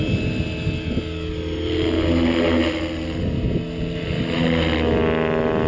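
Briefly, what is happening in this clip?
T-Rex 550E electric RC helicopter in flight: a steady motor and gear whine under the whoosh of the rotor blades, swelling and fading as it manoeuvres.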